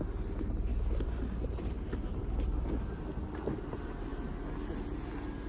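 Car engine running close by, a steady low rumble.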